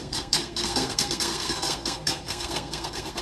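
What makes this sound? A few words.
percussion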